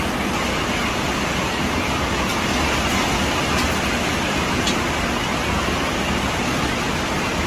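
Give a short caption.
Xiaomi portable steam iron running as a handheld garment steamer: a steady hiss of steam with a low hum under it, unbroken throughout.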